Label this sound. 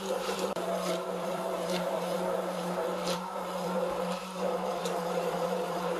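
immersion blender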